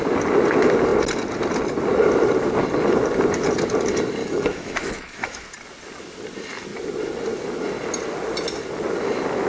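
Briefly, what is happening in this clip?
Mountain bike riding fast over a dirt singletrack: a steady rumble of tyres on the trail, with scattered clicks and rattles from the bike.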